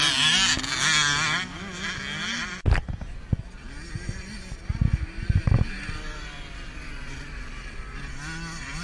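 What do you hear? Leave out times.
Small two-stroke motocross bikes racing, engines revving up and down through the gears.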